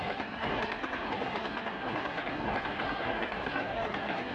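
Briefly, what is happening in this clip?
A mixed freight train's wagons (tank cars, hoppers, gondolas and log flatcars) passing close at speed, their wheels clattering steadily over the rail joints, with a faint steady high ringing running under the clatter.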